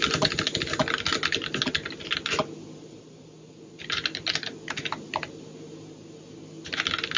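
Fast typing on a computer keyboard: rapid key clicks in three spells, a run of about three seconds at the start, a short one in the middle, and another starting near the end, over a low steady hum.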